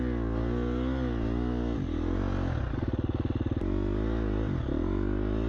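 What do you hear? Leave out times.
Dirt bike engine working hard up a steep, rutted hill climb, its revs rising and falling over and over.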